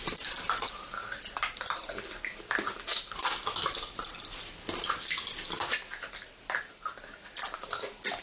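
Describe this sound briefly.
Close-miked mouth sounds of two people sucking and licking round hard-candy lollipops: wet smacking and slurping with many irregular sharp clicks.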